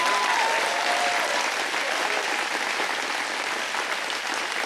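Crowd applauding, easing off gradually, with one long cry sliding down in pitch over it in the first second or so.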